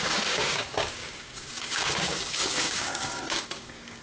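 Newspaper rustling and crackling as it is pulled out of a cardboard box and unfolded by hand, in two spells of handling.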